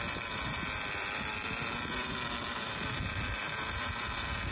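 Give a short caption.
Wind buffeting the microphone over the steady hum of a boat engine idling.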